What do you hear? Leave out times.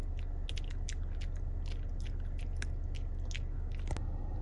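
Steady low road rumble inside a moving car's cabin, with irregular light clicks over it.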